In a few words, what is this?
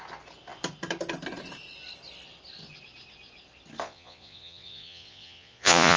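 rifle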